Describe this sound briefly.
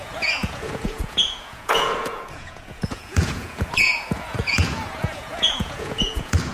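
Basketball dribbling on a hardwood court, a run of sharp bounces, with short high sneaker squeaks and voices underneath.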